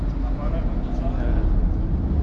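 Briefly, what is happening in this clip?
Low, steady rumble of a passenger ferry's engines and churning water as it comes alongside the wharf, with faint voices in the background.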